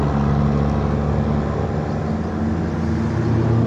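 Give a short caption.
Steady engine drone over a low outdoor rumble.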